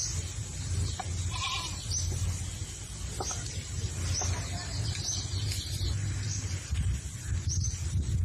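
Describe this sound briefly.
A few short animal calls, about five in all.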